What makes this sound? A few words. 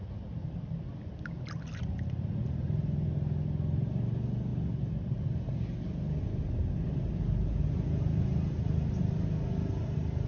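rumble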